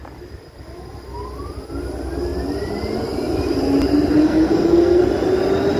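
Škoda Artic X34 tram pulling away and accelerating, its electric traction drive giving a whine that rises steadily in pitch and grows louder as it speeds up.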